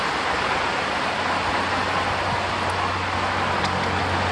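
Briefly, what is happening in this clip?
Wind rushing and buffeting the microphone as a steady hiss.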